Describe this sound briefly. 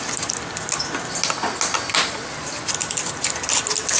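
Light, scattered clicks and taps of a small hand tool and fingers on an opened laptop's screws, connectors and casing.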